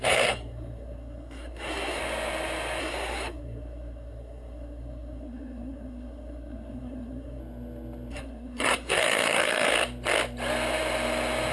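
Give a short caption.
Cordless drill-driver backing out cover screws: four short trigger bursts.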